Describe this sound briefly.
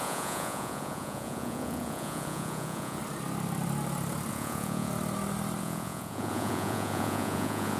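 Bus engines running as buses pass.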